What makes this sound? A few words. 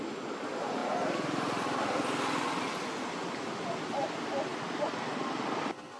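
baby monkey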